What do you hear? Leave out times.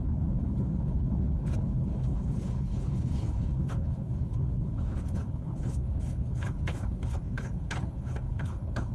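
Raw water strainer cap being unscrewed by hand.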